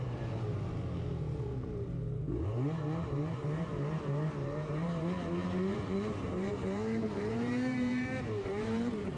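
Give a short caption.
Snowmobile engine running hard while riding through powder, its pitch rising and falling continually as the throttle is worked.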